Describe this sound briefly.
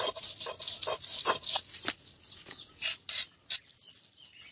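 Food being prepared by hand.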